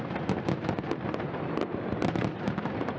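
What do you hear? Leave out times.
Fireworks display.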